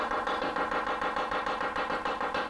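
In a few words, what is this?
cleaver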